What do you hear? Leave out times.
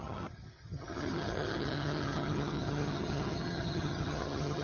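GrillBlazer GrillGun propane torch running with a steady rush of flame.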